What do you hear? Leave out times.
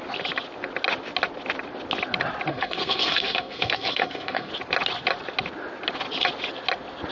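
Mountain bike rattling and clicking irregularly as it rides over a bumpy grass cart track, picked up by a handlebar-mounted action camera.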